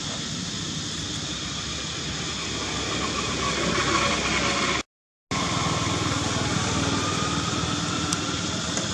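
Steady background noise, an even hiss over a low hum with no clear events, cut by a half-second gap of total silence about four and a half seconds in.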